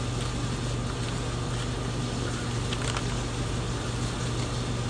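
Steady low electrical-mechanical hum with an even hiss, the room's machinery background, with no clear sound from the knife work.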